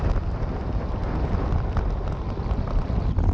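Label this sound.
wind noise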